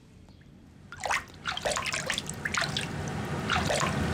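Water dripping and splashing in a darkroom print tray. It starts about a second in as a run of separate drops and small splashes over a faint watery wash.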